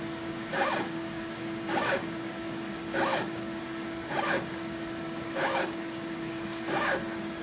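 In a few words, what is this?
positioning stage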